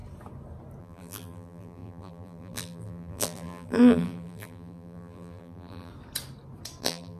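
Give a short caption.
Wet mouth clicks and lip smacks of someone eating and licking sauce from their fingers, scattered through the pause.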